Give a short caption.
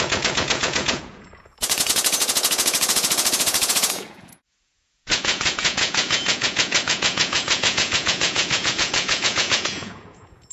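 AR-pattern rifle fitted with a muzzle compensator firing long bursts of full-automatic fire.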